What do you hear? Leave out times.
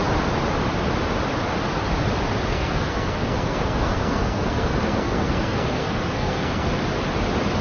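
Steady, unbroken rushing noise of gale wind and waves breaking on the shore.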